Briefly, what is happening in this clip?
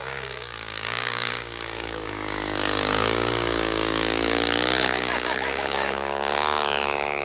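Snow bike engine revving up and down as the bike carves through deep powder, its pitch rising and falling again and again.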